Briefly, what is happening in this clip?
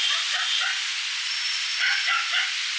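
Close-up sound of a barber's hands massaging a man's face and scalp.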